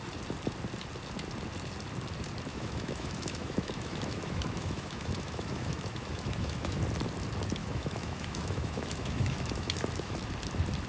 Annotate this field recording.
Tormenta de verano a su paso por Sant Bartomeu, resonando en los campos, valles y colinas que rodean el pueblo.